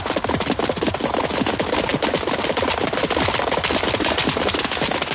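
Hoofbeats of horses galloping: a fast, dense run of thudding knocks that cuts off suddenly near the end.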